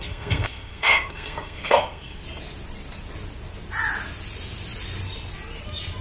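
Two sharp clinks of crockery, about a second apart, over faint room noise.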